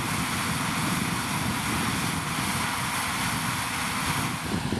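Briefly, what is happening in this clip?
Strong snowstorm wind blowing steadily, buffeting the microphone with a rumbling low end.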